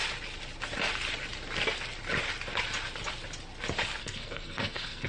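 Raw seasoned chicken strips squished and kneaded by hand in disposable plastic gloves in a plastic bowl: irregular wet squelches and small clicks.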